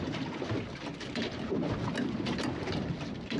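Waves slapping and splashing against a small boat's hull at irregular intervals, over steady wind noise on the microphone.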